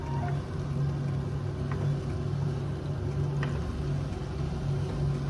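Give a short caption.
A steady, low machine hum, unchanging throughout, with a few faint light clicks over it.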